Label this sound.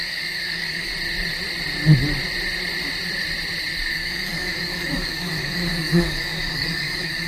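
humming voice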